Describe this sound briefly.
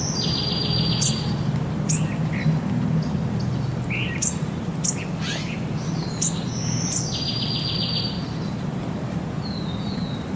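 Songbirds calling.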